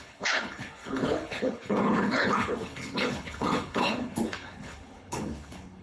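Bhotia and Labrador puppies play-fighting, with a string of short puppy barks and yips, the first sharp one about half a second in.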